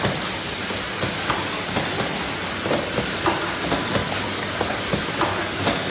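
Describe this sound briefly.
Automatic vial-tray cartoning machine running: a steady noisy hiss with a faint high tone, and a busy run of irregular clicks and knocks from its moving mechanism.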